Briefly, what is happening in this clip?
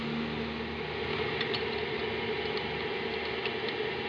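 A paintbrush scrubbing wet Yamaha Mio CVT parts (pulley, roller sleeve, clutch springs) in a tray, over a steady mechanical hum.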